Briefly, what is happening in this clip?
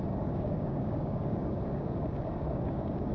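Heavy truck cruising at highway speed, heard from inside the cab: a steady low drone of engine and road noise with no changes.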